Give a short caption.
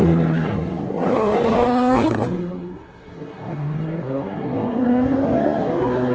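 Mopar performance car engines revving and accelerating hard, the engine note climbing in pitch over and over, in several short separate runs.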